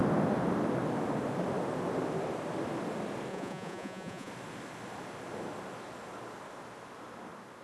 Dogfighting Jets
Three jets jockey for position over a small town
aviation, dogfight, flight, jet, plane